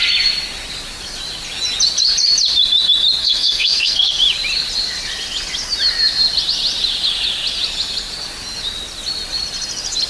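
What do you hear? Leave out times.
Songbirds singing.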